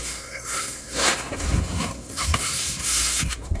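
Hands rubbing and smoothing cardstock down onto journal paper, soft paper-on-paper sliding that comes in several short swells.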